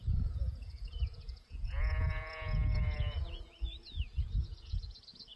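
A sheep bleats once, one long slightly wavering bleat of about a second and a half near the middle, with small birds chirping throughout. Low gusts of wind rumble on the microphone on and off.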